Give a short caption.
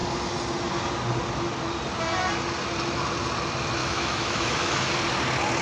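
Street traffic and a tram moving along the track: a steady rumble of road noise with a constant hum.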